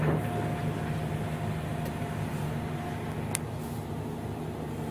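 Cat 336 excavator's diesel engine running steadily, heard from the cab, as the hydraulics swing the bucket. A thin tone fades out about three seconds in, and a single sharp click comes soon after.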